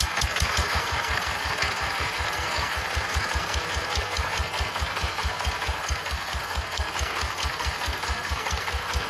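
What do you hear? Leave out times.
Single-cylinder diesel engine of a công nông farm truck running with a fast, steady thumping beat.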